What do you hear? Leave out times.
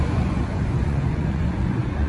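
City transit buses driving past, their engines running loud and low, with the engine pitch rising in steps as a bus pulls away, amid street traffic.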